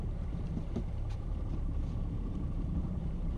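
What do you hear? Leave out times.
Boat's outboard motor running steadily at low speed, a continuous low rumble.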